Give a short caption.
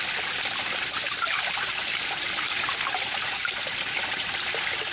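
Stream water running steadily with a light trickle.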